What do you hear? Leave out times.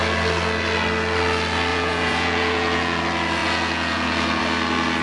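Paramotor trike's engine and propeller running at take-off power, a steady loud drone as the trike runs, lifts off and climbs away.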